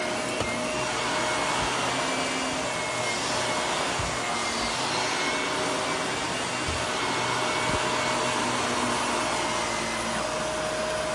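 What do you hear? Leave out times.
Shark Navigator upright vacuum running on carpet, its motor whine steady while the suction noise swells and eases as it is pushed back and forth.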